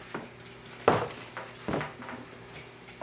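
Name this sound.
knocking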